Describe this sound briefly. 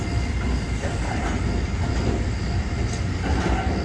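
Long freight train of covered wagons rolling past.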